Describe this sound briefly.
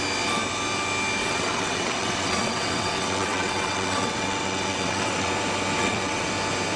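CNC wood router running steadily over a wooden panel, a continuous spindle whine made of several steady tones over a hiss.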